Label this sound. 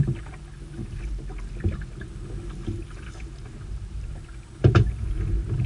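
outboard motor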